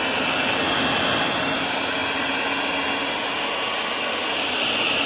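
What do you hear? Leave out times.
Nikai electric hand mixer running empty on speed 1, its motor giving a steady high whine with the beaters spinning in the air.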